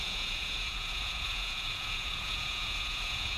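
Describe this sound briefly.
Motorcycle riding at speed: heavy wind rumble on the microphone over the steady engine and road noise.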